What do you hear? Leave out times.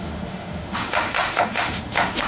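Broad-bladed kitchen knife chopping red onion on a wooden cutting board.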